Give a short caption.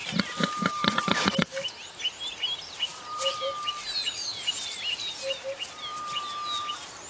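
Bush ambience full of bird chirps.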